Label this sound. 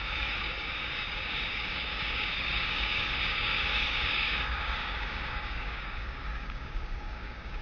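wind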